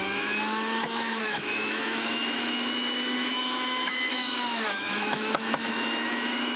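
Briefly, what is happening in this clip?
Sujata electric juicer running steadily as carrot pieces are pushed into its feed chute.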